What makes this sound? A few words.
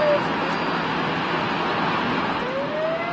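siren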